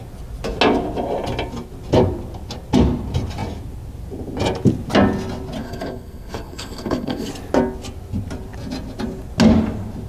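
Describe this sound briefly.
Irregular clicks, knocks and light scrapes as a tailgate tabletop panel is pressed and pried into the flange of a Ford Bronco tailgate with a small screwdriver, working its tabs down into their slots. A dozen or so sharp clicks come at uneven intervals.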